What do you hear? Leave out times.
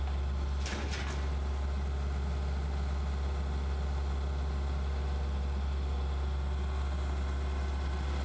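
Backhoe engine running steadily.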